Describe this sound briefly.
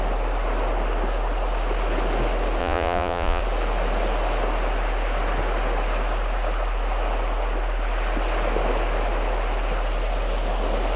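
Small sea waves breaking and washing on the shore.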